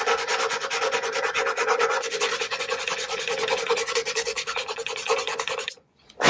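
Hand sanding with a sanding disc held in the fingers, rubbed fast back and forth over wood-filler patches on a walnut burl veneer panel. The rubbing stops about five and a half seconds in, and a single sharp knock follows near the end.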